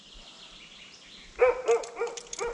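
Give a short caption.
A dog barking.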